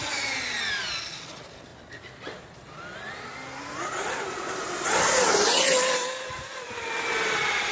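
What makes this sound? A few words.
RC car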